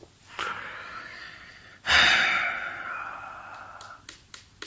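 A man's breath in, then a heavy sigh out about two seconds in that trails off slowly, followed by a few light clicks near the end.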